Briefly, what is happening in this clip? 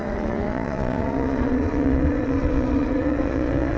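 72-volt electric pit bike's motor whining as it accelerates, the pitch climbing slowly. Wind buffets the microphone underneath.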